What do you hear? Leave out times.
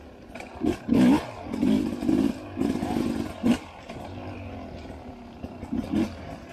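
Enduro dirt bike engine revving up and dropping back again and again in short bursts as it is ridden, with clattering knocks from the bike over rough ground.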